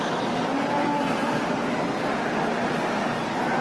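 Steady background din of a livestock show arena: an even, constant noise with faint distant voices or animal calls in it.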